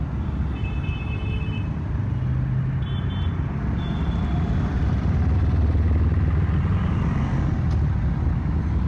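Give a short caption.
Heavy city road traffic passing close by.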